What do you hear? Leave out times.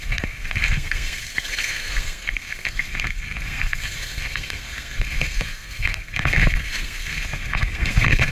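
Skis sliding and turning through soft, deep snow.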